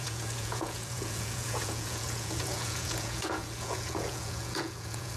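Onion-tomato masala with coriander and mint leaves sizzling in oil in a dark pan while a wooden spatula stirs it. The spatula scrapes and knocks against the pan every second or so, over a steady sizzle.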